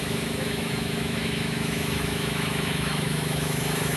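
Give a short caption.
A motor running steadily, a continuous drone.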